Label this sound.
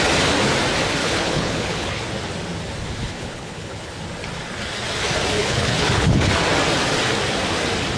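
ocean surf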